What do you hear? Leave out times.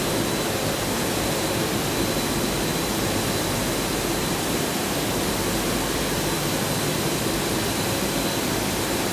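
Steady hiss and hum of factory machinery, with a faint high whine held on one pitch.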